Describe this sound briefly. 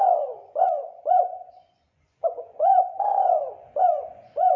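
Spotted dove cooing.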